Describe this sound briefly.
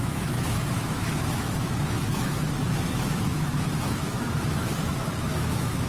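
Automatic carton film window patching machine running at production speed: a steady, dense mechanical clatter with a fast regular beat as carton blanks are fed through.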